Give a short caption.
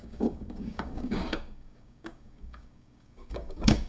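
Vinyl record surface noise.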